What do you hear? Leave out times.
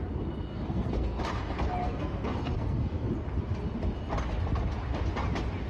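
Hiroshima streetcars running along street track amid road traffic, with a steady rumble and sharp wheel clacks over rail joints and crossings.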